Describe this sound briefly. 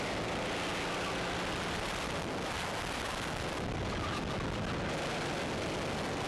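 Racing kart engine running hard at race speed, recorded onboard at a loud, constant level with wind buffeting the microphone.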